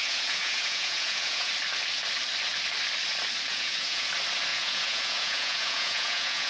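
Chopped green chillies frying in hot mustard oil in a steel kadhai, the oil sizzling steadily without a break.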